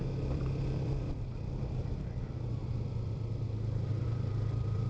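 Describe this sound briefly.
Kawasaki Ninja 250's parallel-twin engine running steadily while the motorcycle cruises in traffic.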